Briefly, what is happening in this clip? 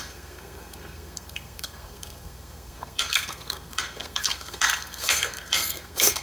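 Close-up eating sounds: crunchy mango salad being chewed, with a metal spoon clinking and scraping on a plate.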